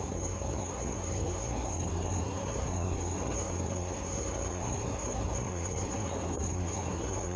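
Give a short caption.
Crickets chirping in a steady, evenly pulsing high trill.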